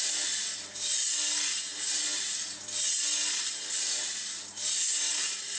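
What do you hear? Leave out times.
Coffee beans tumbling in the rotating perforated stainless-steel drum of a Tiny Roaster home coffee roaster during a roast.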